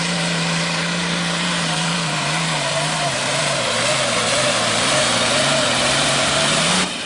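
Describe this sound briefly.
Hot-farm-class diesel pulling tractor running hard under load while dragging a sled.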